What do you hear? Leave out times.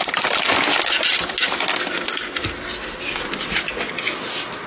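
Kitchen handling noises in several short spells.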